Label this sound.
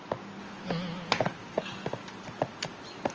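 footsteps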